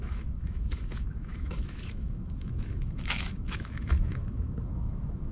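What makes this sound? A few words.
footsteps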